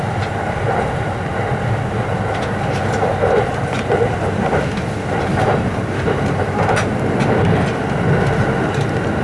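Steady running rumble of a train heard from inside the passenger car, with a few short clicks and knocks scattered through it.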